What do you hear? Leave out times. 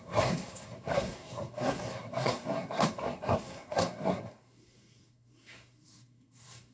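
A hand plane shaving along a laminated wooden bass neck blank in quick, repeated strokes.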